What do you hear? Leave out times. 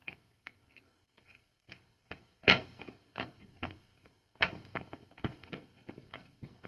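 Small clicks, taps and knocks of nuts and washers being handled and fitted onto the threaded rods of a wooden altimeter-bay sled.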